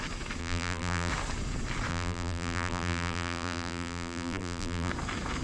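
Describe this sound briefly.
Full-suspension mountain bike rolling downhill over a gravel trail.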